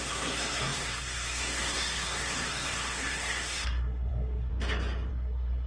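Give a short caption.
Handheld electric angle grinder with a cutoff wheel cutting sheet steel for a floor pan patch, a loud steady hissing whine.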